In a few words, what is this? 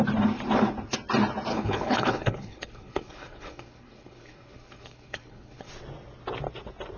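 human growl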